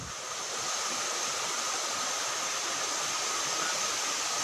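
Steady rushing noise, even and unbroken, with a faint thin steady tone above it.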